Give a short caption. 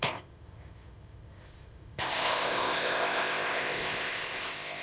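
Canned food tipped into a hot pot on an electric hotplate, sizzling.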